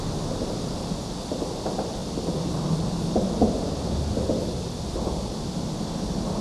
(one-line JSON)
{"title": "Zhongli Dist., Taoyuan City - traffic sound", "date": "2017-07-28 07:03:00", "description": "Cicada cry, traffic sound, Under the highway, Zoom H2n MS+ XY", "latitude": "24.97", "longitude": "121.22", "altitude": "121", "timezone": "Asia/Taipei"}